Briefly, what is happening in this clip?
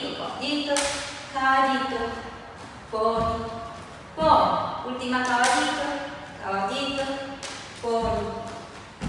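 A woman's voice vocalizing the rhythm of the step in wordless syllables, in short phrases with brief pauses between them, over a few light thuds of feet landing on a wooden floor.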